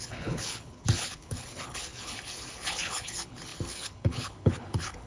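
Wooden spatula stirring and scraping melting butter around a non-stick frying pan, the butter sizzling, with several sharp taps of the spatula against the pan.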